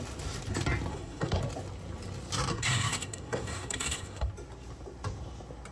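Spaghetti being put into a steel pot of boiling water and stirred with tongs: irregular clinks and scrapes of metal against the pot over the bubbling water, with a brief rush of noise near the middle.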